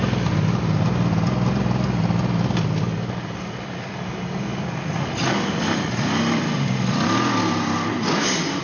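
Kawasaki H2 750 Mach IV's three-cylinder two-stroke engine running through its stock exhaust, steady at first, then revving up and down from about halfway as the motorcycle pulls away.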